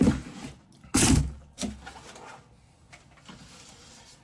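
Cardboard boxes and packaging handled inside a large shipping carton as parts are lifted out: two loud scraping rustles, the second with a dull thump, in the first second and a half, then a shorter one and faint rustling.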